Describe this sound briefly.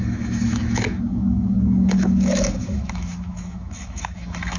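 Pokémon trading cards being handled: rustling and a few sharp clicks as cards are picked up and slid through the hand, over a low steady hum.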